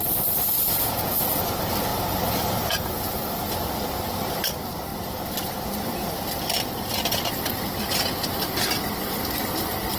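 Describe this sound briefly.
Aluminium pot lids clinking against cooking pots, a handful of sharp metal knocks spread through, over a steady low rumble.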